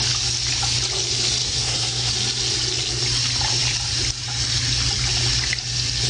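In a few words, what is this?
faucet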